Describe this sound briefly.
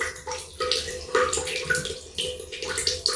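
Thin stream of water from a shower-stall tap spout trickling and splashing, with a cat lapping at the stream in many irregular small ticks.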